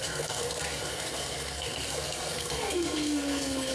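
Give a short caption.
Bathtub tap running, its stream splashing over a pug puppy held under it: a steady rush of water.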